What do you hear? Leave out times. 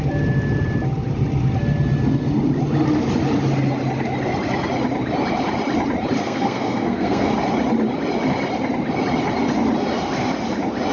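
A level-crossing alarm sounds its alternating two-tone signal over a low hum.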